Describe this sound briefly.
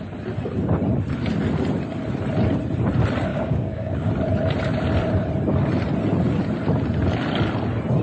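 Heavy wind rushing over an action camera's microphone during a fast mountain-bike descent, with short knocks and rattles from the bike over rough trail.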